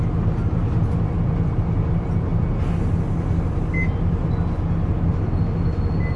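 Isuzu Cubic city bus's diesel engine running steadily, heard from inside the passenger cabin. A short hiss of air comes about two and a half seconds in, and a faint high whine begins near the end.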